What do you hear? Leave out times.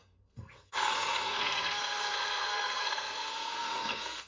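Cordless drill boring pocket holes in plywood through a pocket-hole jig. It runs in two long, steady spells with a whine.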